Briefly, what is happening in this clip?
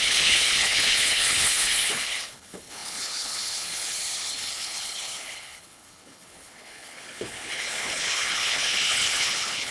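Soo Line 2719's steam hissing, first as a steady hiss.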